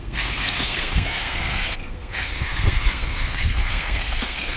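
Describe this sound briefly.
Aerosol can of Würth engine cleaner spraying in long hissing bursts over an engine bay.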